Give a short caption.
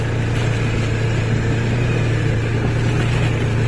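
Quad bike (ATV) engine running steadily under way, a loud, even low drone.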